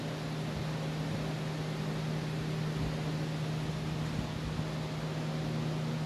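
A steady low mechanical hum over a constant background hiss, unchanging throughout.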